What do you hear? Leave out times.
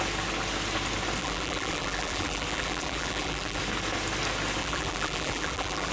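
Broth for a beef nishime boiling in a skillet over high heat, a steady bubbling crackle.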